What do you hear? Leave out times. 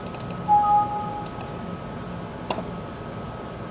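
Computer mouse clicks and three short two-note computer alert chimes as dialog boxes pop up.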